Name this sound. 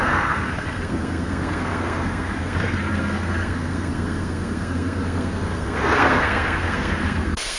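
lake waves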